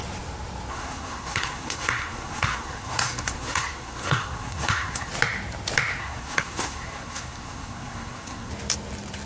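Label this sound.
machete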